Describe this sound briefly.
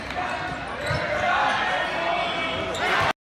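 Live basketball game sound in a gymnasium: a ball bouncing on the hardwood court with scattered sharp knocks, under a steady mix of players' and spectators' voices.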